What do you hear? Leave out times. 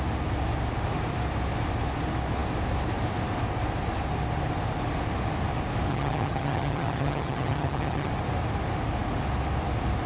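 JR Shikoku 2000 series diesel railcar's engines idling while the train stands: a steady, unbroken low drone with a constant hum over it.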